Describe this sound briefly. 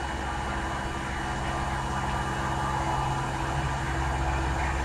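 Bridgeport VMC 1000/20 CNC machining centre milling a hole in a metal plate with an end mill under flood coolant: a steady machine hum with the hiss of cutting and coolant.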